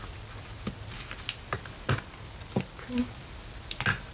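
Scattered light clicks and taps of a plastic gachapon capsule being handled and pried at to open it, the sharpest click about four seconds in.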